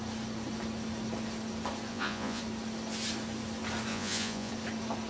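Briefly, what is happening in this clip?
A steady low electrical hum.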